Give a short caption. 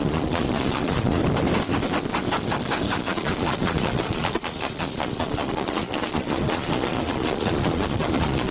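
Steam train heard from a carriage window: the locomotive, GWR Hall-class 4-6-0 5972 Olton Hall, working with rapid, even exhaust beats over the rumble of the coaches, with wind buffeting the microphone.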